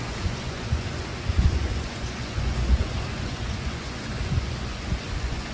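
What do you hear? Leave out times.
Heavy typhoon rain, a steady hiss.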